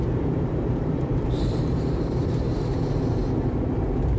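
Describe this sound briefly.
Car driving at steady speed, heard from inside the cabin: a steady low rumble of engine and tyre noise.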